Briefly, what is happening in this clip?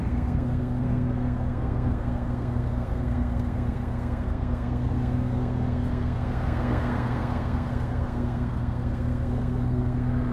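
Mitsubishi Fuso Aero Star city bus's inline-six turbo-diesel idling steadily, heard from inside the cabin as a low, even hum with the bus standing still.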